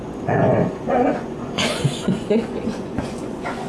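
Two dogs play-fighting and mouthing each other on a dog bed: a few short growls and grumbles, a sharp huffing exhale about two seconds in, then a couple of quick clicks and one more short growl near the end.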